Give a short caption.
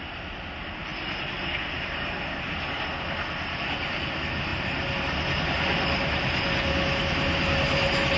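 Diesel locomotive hauling a passenger train approaching, its engine and wheel noise growing steadily louder.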